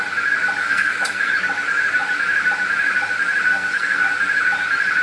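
Slow-scan television (SSTV) picture signal from the QO-100 satellite, demodulated by an SDR receiver. It is a steady, warbling tone with a short, lower sync blip repeating about twice a second, one for each picture line being sent.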